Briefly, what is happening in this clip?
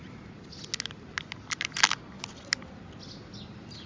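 Kinder Joy egg packaging being unwrapped by hand: the foil seal peeled off a plastic capsule half and a small toy wrapper crinkled and torn open, in scattered sharp clicks and crackles.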